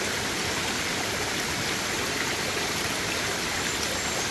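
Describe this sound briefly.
Shallow rocky stream flowing over rocks and small riffles: a steady rush of moving water.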